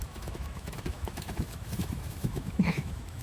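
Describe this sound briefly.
Hoofbeats of a horse cantering on sand arena footing.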